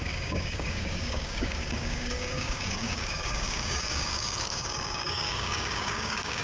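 Small 16mm-scale garden railway train running close by: a soft hiss that swells as it passes nearest, with a few light clicks from the wheels on the track.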